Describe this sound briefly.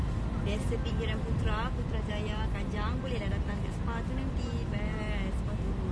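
Steady low rumble of a car heard from inside the cabin, with a voice coming and going over it.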